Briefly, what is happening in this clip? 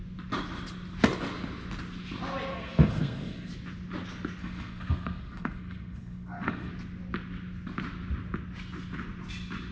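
Tennis balls being served and bounced on an indoor hard court.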